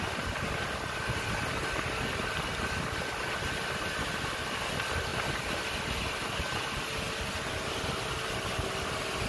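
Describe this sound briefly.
Small fishing boat's engine running at a steady speed while the boat is underway, a constant hum over a steady rushing noise.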